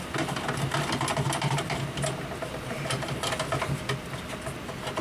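Anet A8 3D printer's Z-axis threaded rod being spun by hand to thread it out of its nut in the X-axis carriage: a run of quick, irregular metal clicks and rattles, with a louder cluster near the end.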